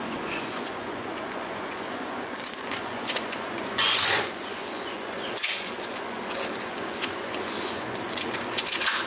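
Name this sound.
cellophane wrap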